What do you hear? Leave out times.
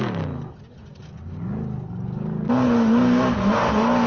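Off-road trophy truck engines racing past over rough desert ground, the engine note swelling and falling again and again with the throttle.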